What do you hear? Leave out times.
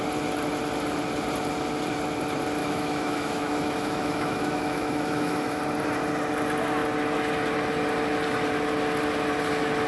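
Engine-driven threshing machine running at a steady pitch, with a constant hum and rushing noise as dried Job's tears stalks are fed in and threshed.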